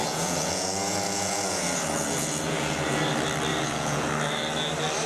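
Four speedway motorcycles' single-cylinder engines revving hard and pulling away from the start, their pitch rising and falling about half a second in.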